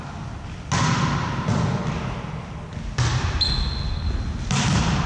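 A volleyball being struck during a rally, four sharp hits echoing in a sports hall, about a second in, near the middle and near the end, with a brief high squeak in between.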